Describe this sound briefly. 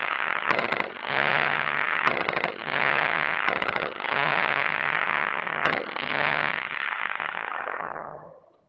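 Military rifle fire on a range.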